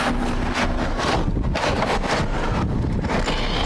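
Wind buffeting the microphone as a loud, uneven low rumble, with scattered knocks and rustles from the camera being handled.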